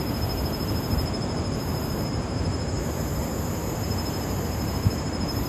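Steady outdoor background noise with a faint, steady high tone.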